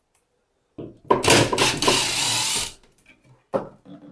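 Power drill running for about a second and a half, backing out a screw from the temporary wooden support strip. A few light knocks of wood follow near the end.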